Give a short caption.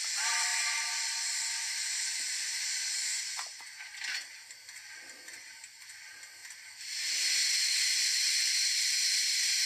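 Large-scale model steam locomotive's sound system.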